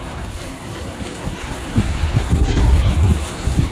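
Wind buffeting the microphone in gusts, a low rumble that eases about a second in and picks up again from about two seconds, over the wash of the sea against the rocks below.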